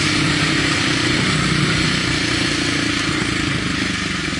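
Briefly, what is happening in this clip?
Motorcycle engine heard from the rider's seat, its revs rising and falling as the bike speeds up and slows, under a steady rush of wind noise.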